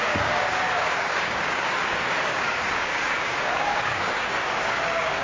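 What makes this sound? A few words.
audience applause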